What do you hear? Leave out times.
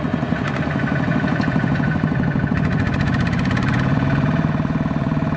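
Single-cylinder diesel engine of a two-wheel walking tractor chugging steadily under load as it pulls a trailer of rice sacks through mud.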